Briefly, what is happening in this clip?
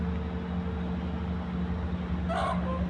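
Steady low hum in the background.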